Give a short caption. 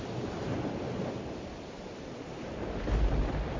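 Heavy rain falling steadily, with low rolls of thunder several times.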